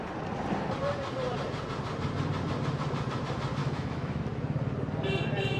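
Street traffic noise with a small vehicle engine running close by, and a vehicle horn sounding near the end.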